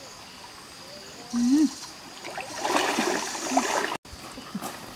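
Shallow stream water trickling, with splashing as someone wades and works in the water, loudest about three to four seconds in. A brief low vocal sound rises and falls about one and a half seconds in.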